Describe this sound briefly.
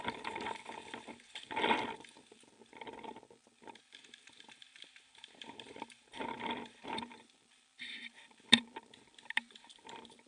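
Footsteps and rustling through dry leaf litter, coming in uneven bursts.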